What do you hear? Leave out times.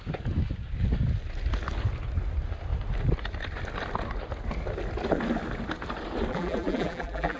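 Mountain bike descending a rough, rocky trail: tyres rolling and crunching over loose stones, with a constant rattle of small knocks from the bike, and wind buffeting the microphone.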